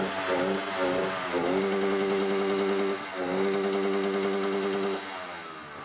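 A small engine running at a steady pitch, wavering at first and dipping briefly twice, then dropping away and fading about four and a half seconds in.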